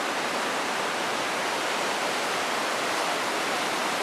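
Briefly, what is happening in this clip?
Glacier-fed mountain river rushing through whitewater rapids over boulders: a steady, even noise of fast water.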